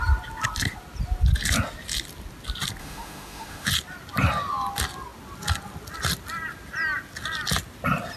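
Knife slicing a red deer's backstrap meat away from the backbone, with irregular faint wet snapping and tearing as the tissue parts. A bird chirps a few times in the background.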